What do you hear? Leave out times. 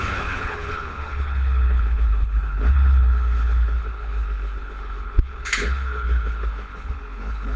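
Off-road motorcycle engine riding along a dirt track, its revs rising and falling again and again as the rider accelerates and changes gear.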